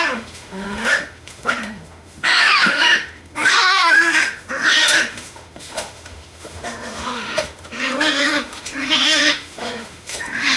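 Bluetick beagle puppy making a string of loud, wavering growl-yowls while play-fighting, about a dozen short calls with brief gaps between them. An odd, warbling play-growl that sounds like a Tasmanian devil.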